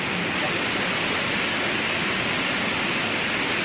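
River water pouring over a concrete spillway and churning in the pool at its foot, a loud, steady rush of water.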